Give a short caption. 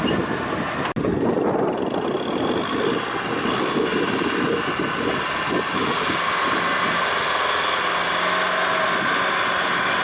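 Diesel engines of a Kubota farm tractor and a rice combine harvester running, a continuous steady drone.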